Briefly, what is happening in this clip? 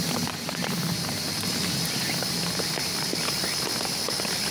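A steady, high-pitched chorus of insects, with scattered sharp ticks throughout.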